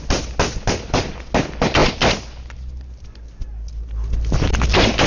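Small-arms gunfire in a firefight: a rapid string of shots, about four a second, for roughly two seconds, then a lull and another quick cluster of shots near the end.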